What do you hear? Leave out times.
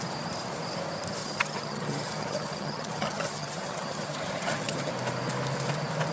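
Hooves of a horse and foal trotting on soft dirt: scattered, irregular muffled hoofbeats over a steady hiss.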